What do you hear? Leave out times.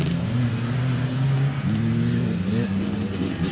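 Classic off-road motorcycles riding a dirt course, engines revving up and down again and again as the riders accelerate, shift and pass one after another.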